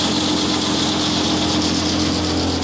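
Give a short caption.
Tractor engine running steadily under load, driving a belt-driven grain thresher, with the thresher's drum and sieves making a loud even rushing hiss over the engine hum.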